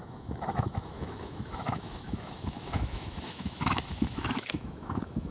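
Dull hoofbeats of a ridden Trakehner gelding on grass, going from a trot into a canter, in an uneven rhythm of soft thuds.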